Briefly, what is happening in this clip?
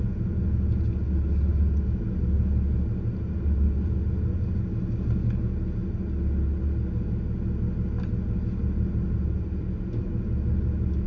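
Lobster boat's engine running steadily, with wind buffeting the microphone and a few faint knocks of traps on the deck.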